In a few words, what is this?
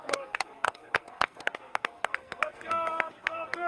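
clapping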